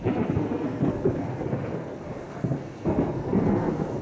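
Thunder rumbling over a heavy downpour of rain. Two loud swells, one at the start and one about three seconds in.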